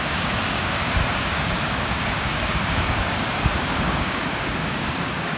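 Ocean surf breaking on a sandy beach, a steady rushing wash, with wind buffeting the microphone in irregular low gusts.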